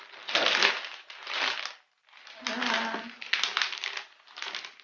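Plastic shopping bag rustling and crinkling in irregular bursts as it is handled and pulled open, with a brief silent gap about two seconds in.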